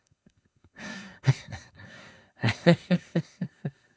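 A man laughing: a breathy chuckle about a second in, then a run of short laughs, about four a second, near the end.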